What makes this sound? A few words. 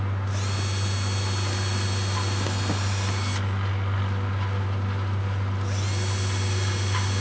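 drill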